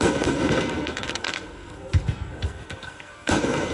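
Fireworks going off: a quick run of sharp bangs at the start, a scatter of smaller crackling pops about a second in, then a fresh cluster of loud bangs near the end.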